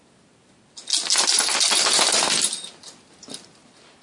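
A dog shaking itself off, its collar and tags rattling rapidly for about two seconds, then one faint clink near the end.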